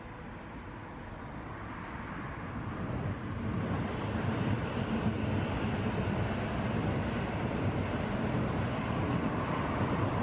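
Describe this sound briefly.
SBB electric passenger train running past on the track below.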